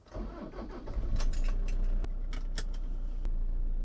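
Car engine starting within the first second and then running steadily with a low rumble, with a few sharp clicks over it.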